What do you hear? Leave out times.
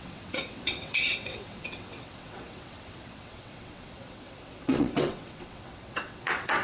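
Metal spoon clinking and scraping against a glass jar and a small glass bowl as fish sauce is spooned out and stirred into chili paste.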